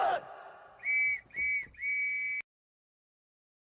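A whistle blown three times, two short blasts and a longer third, each on a steady high pitch. The sound cuts off abruptly after the third blast.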